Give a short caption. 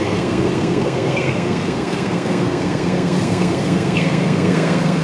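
Steady low rumble of outdoor background noise.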